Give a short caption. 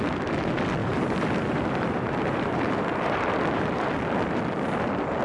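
Wind buffeting the microphone on the deck of a moving Star Ferry, a loud steady rush with the ferry's running noise and the water blended in.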